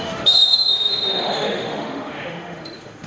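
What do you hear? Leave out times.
Basketball game in a gym.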